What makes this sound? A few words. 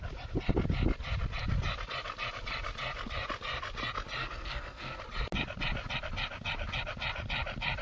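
dog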